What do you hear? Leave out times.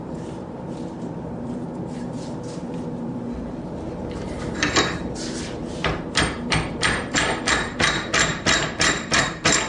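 Workshop knocking on wood clamped in a steel bench vise. A steady hum comes first.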